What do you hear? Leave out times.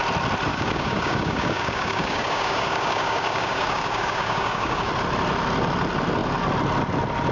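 1991 Ford L9000 truck tractor's diesel engine idling steadily.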